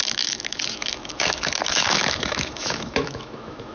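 Plastic wrapper of a Panini Prizm trading card pack being torn open and crinkled: a dense crackling for about two and a half seconds, loudest around two seconds in, then a single sharp click about three seconds in.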